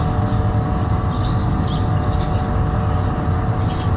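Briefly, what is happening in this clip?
Steady mechanical rumble with a constant low hum, like a running engine, with faint short high chirps now and then.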